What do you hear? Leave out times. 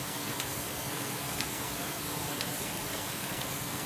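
Steady running-machinery noise: a constant hiss over a low hum.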